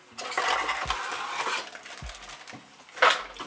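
Crinkling of plastic packaging and light clattering as accessories are handled and pulled out of a cardboard box, with a louder clatter about three seconds in.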